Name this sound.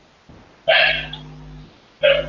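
voice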